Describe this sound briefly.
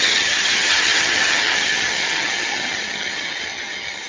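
Tokaido Shinkansen bullet train passing at speed: a loud rushing hiss that slowly fades as it draws away.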